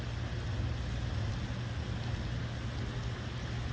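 Heavy rain falling steadily on pavement, grass and roofs, an even hiss, with a low steady hum underneath.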